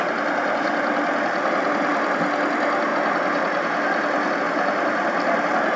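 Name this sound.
engine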